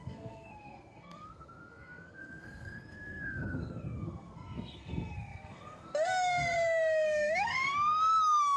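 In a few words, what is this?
siren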